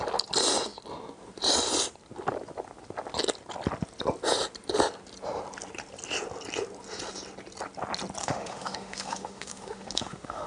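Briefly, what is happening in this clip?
Close-miked eating of instant ramen noodles.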